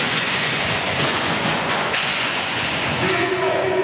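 Inline hockey play on a wooden sports-hall floor: a steady rush of skate wheels, with sharp knocks of sticks and puck about four times. A player's long held shout comes near the end.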